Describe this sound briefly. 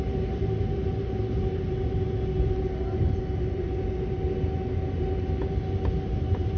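Lille VAL rubber-tyred automated metro train pulling away from a station.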